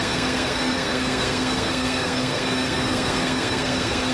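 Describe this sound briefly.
Motor and propeller of an FPV model aircraft, picked up by its onboard camera, running steadily at cruise over a wash of rushing air; a pulsing low hum and a thin high whine hold steady throughout.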